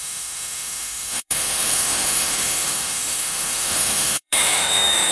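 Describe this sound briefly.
Compressed-air paint spray gun with a gravity-feed cup hissing as it sprays red paint onto car body panels.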